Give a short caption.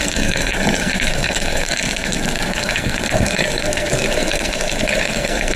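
Underwater ambience recorded by a camera in its waterproof housing: a steady hiss with dense, fast crackling clicks throughout.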